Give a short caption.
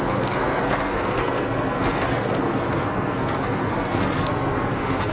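Car driving along a city street: steady engine and tyre noise.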